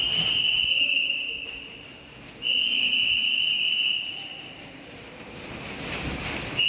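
A whistle blown in three long, steady, high blasts, each about a second and a half. A rushing noise builds just before the last blast.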